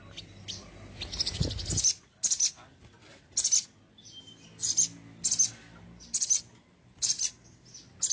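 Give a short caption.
Sunbird ('sogon') singing.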